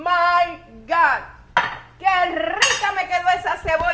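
A woman's wordless, drawn-out vocal sounds of enjoyment as she tastes food, with a short clink of a metal fork against a ceramic plate partway through.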